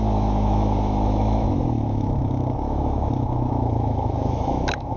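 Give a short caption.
Honda ATV engine running as the quad is ridden, its pitch rising and falling a few times with the throttle.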